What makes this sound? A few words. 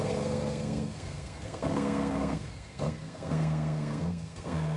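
truck engine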